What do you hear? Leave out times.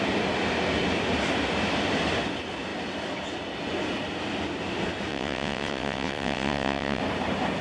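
Long freight train of open gondola wagons rolling past at close range: a steady rumble and clatter of wheels on the rails.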